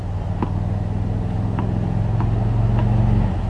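A low motor hum, like a road vehicle's engine, building up and cutting off shortly before the end, with four faint ticks of a tennis ball being bounced on a hard court.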